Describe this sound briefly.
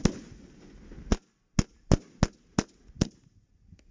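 Fireworks display.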